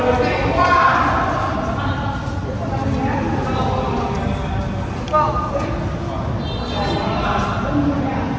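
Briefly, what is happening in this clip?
Badminton rackets striking a shuttlecock.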